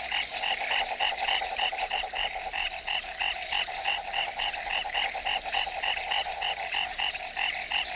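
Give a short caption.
Night chorus of many frogs calling without pause: fast, repeating calls at several pitches, from a low band up to high, shrill ones.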